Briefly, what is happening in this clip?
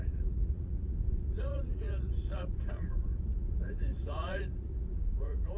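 Steady low rumble of a moving vehicle's engine and road noise, with a voice talking indistinctly over it.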